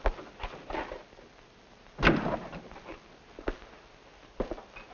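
A door shut with a thud about two seconds in, with scattered clicks and knocks before and after it.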